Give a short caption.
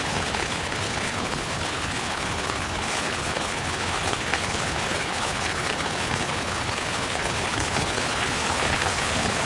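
Steady heavy rain.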